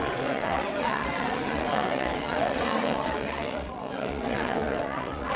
Sound effects > Human sounds and actions
Family Restaurant/Bar/Grill - Chatter/Ambience
Kids and adults socializing and chatting in a busy local pizza shop.
ambiance, ambience, ambient, bar, chatter, children, crowd, field-recording, people, restaurant, talking, tavern, voices